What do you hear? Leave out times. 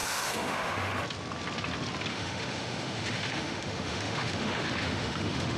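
Dennis fire engine's siren wailing, rising and falling over the engine's running.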